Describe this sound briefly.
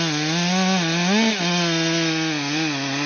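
Stihl MS 462 two-stroke chainsaw cutting through a thick walnut trunk, running under load at a steady pitch.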